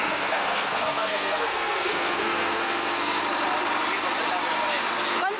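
Engine of an old, run-down bus running steadily, heard from inside the cabin, with a steady hum and people talking faintly over it.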